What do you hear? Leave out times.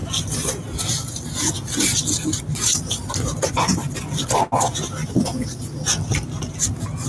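Handling noise: soft rustling with many scattered sharp clicks and crackles, as of hands working with plastic and packaging.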